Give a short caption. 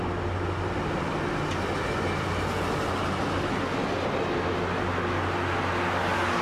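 Diesel-hauled train passing.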